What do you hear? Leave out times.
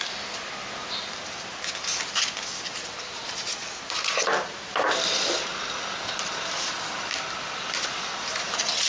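Cardboard and paper packaging being handled: the iPhone 3G box's black cardboard insert and documentation folder slid out and opened, with scattered light scrapes and taps.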